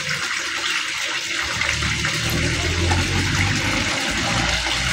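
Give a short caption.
Steady splashing and trickling of water from a garden pond's small waterfall.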